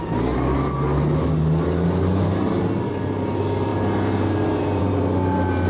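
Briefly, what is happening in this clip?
Large diesel engine of a heavy earthmoving machine running under load.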